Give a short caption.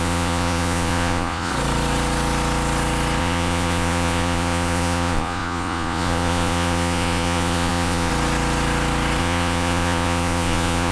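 A Harbor Freight 2500 PSI pressure washer's 160 cc gas engine running steadily.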